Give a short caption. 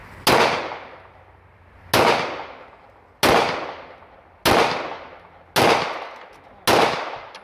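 Handgun shots.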